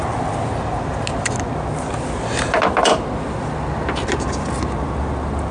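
Hand tools and small parts clicking and clattering against the engine's plastic covers: a few light clicks, a quick cluster of louder clicks about two and a half seconds in, then a couple more, over a steady low background hum.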